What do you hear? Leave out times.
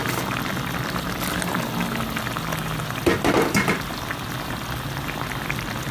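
Coconut-milk sauce simmering in a pot of fish, a steady crackling bubble.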